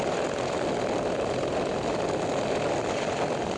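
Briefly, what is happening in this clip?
Minibike engines, small four-stroke single-cylinders, running steadily at cruising speed, with wind and road noise from riding mixed in.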